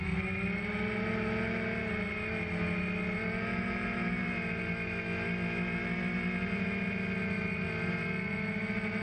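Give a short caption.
DJI Phantom 1 quadcopter's electric motors and propellers whining steadily, picked up close by the GoPro mounted on the drone.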